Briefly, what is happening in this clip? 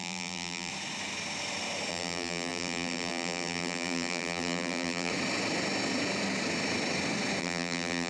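De Havilland Canada DHC-5 Buffalo's two General Electric T64 turboprop engines running as the aircraft taxis. A steady high turbine whine sits over a low propeller hum.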